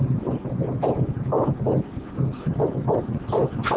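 Stylus tapping and scratching on a pen tablet as words are handwritten. It makes a series of short, irregular strokes over a low steady hum, with one sharper stroke near the end.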